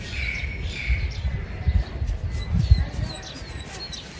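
Small birds chirping repeatedly, many short chirps, over a low rumble that swells about two and three seconds in.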